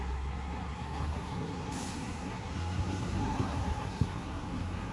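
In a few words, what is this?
fire truck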